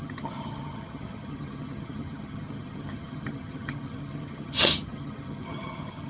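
A steady low hum with a few faint ticks, and one short, loud puff of noise about four and a half seconds in, like a sharp breath through the nose.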